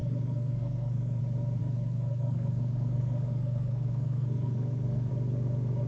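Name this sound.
aircraft engine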